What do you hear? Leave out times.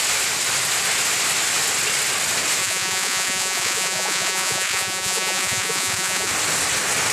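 Heavy rain mixed with hail pouring down onto a concrete yard and corrugated tin roofs: a dense, steady hiss and patter with no let-up.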